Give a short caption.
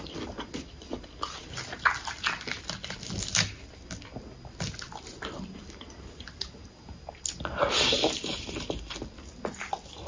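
Close-miked eating of breaded chicken and grilled potatoes: crunchy bites and chewing in irregular bursts.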